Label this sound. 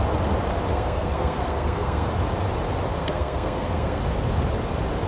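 background noise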